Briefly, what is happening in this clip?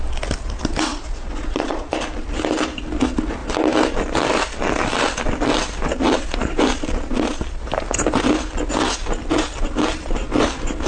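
Ice dusted with matcha powder being bitten and chewed close to the microphone: a dense, continuous run of sharp cracks and crunches, over a low steady hum.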